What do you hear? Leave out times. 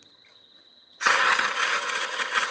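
Stick-welding arc from a 6010 electrode run at about 110 amps on a Miller welder, welding the steel loader bucket.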